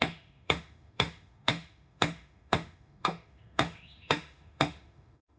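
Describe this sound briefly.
Machete chopping into wooden and bamboo house poles.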